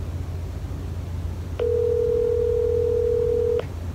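Telephone ringback tone coming through a smartphone's speaker: one steady tone about two seconds long, starting about two seconds in. It is the signal that the call is ringing at the other end.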